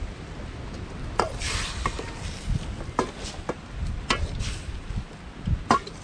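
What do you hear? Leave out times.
Metal ladle stirring pieces of eel in a stainless steel pot, scraping and clinking against the pot's side in scattered strokes.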